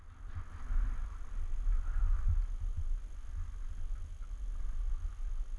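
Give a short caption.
Wind buffeting a camera's microphone during a fast run down a groomed ski slope, with edges scraping over packed snow in swells.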